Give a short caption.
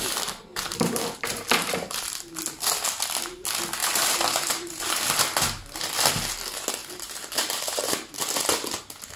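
Clear plastic bag crinkling and rustling in the hands as it is pulled open and its small packets of diamond-painting drills are taken out, in short irregular rustles.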